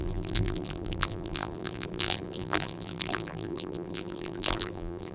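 Water lapping and splashing in quick, irregular slaps against the hull of an 11 ft Snark sailboat under sail, over a faint steady hum.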